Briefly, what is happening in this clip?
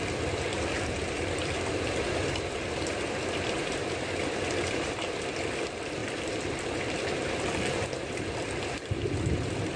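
Steady heavy rain, an even wash of noise.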